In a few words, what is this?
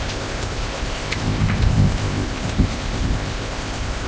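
rain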